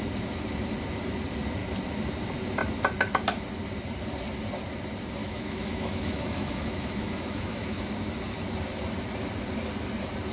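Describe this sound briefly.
Chopped onions and whole rice spices sizzling in hot oil in an aluminium pot, stirred and scraped with a wooden spatula.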